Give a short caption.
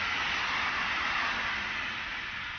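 Passenger train hauled by a Škoda 69Er electric locomotive passing at speed, its wheels running on the rails.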